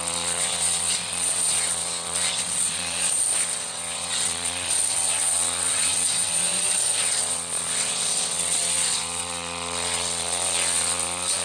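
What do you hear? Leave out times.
Backpack brush cutter engine running under load while cutting thick grass.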